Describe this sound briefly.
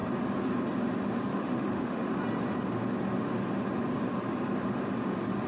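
Steady vehicle noise: a constant hum of engine and road with no distinct events.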